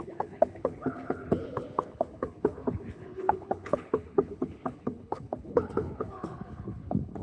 Soundscapes > Urban
Teufelsberg hollow frame
knocking my knuckles on the frame of one of the Teufelsberg domes in a rhythmic manner
dome, germany, hollow, knock, knocking, knuckles